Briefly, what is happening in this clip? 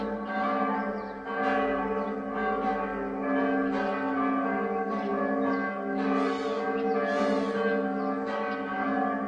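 Church bells pealing, several bells striking over and over so that their ringing overlaps into a continuous peal.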